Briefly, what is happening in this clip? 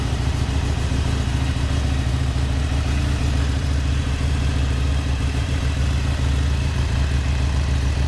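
Harley-Davidson Sportster Iron 883's air-cooled V-twin starting.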